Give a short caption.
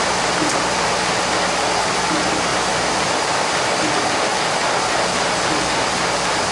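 Collated screw assembly machine running at speed, rated at 1800–2000 screws a minute, making a dense steady noise of screws being fed into plastic strips. A steady low hum runs underneath.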